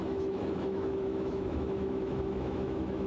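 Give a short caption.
Steady drone of a DHC-8 Q400's Pratt & Whitney PW150A turboprops and propellers at taxi power, heard inside the cabin: several steady humming pitches over an even low rumble.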